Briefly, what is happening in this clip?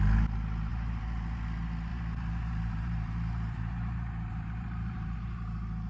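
JCB 3DX backhoe loader's diesel engine running steadily.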